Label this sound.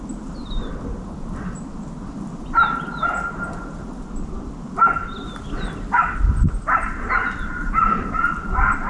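dog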